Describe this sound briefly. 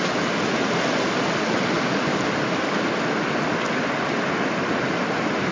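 Surf washing steadily onto a pebble beach: an even, unbroken hiss of breaking waves.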